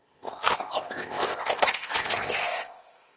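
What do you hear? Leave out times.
Car tyre rolling over plastic cups of slime and jelly, crushing them: dense crackling and crunching of the plastic. It comes in two bursts.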